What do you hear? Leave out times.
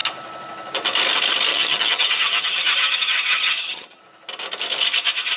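A gouge cutting into a wooden blank spinning on a lathe, rounding it over.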